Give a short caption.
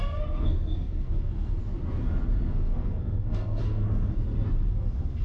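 Passenger train running along the track, heard from aboard: a steady, loud rumble of the cars and wheels.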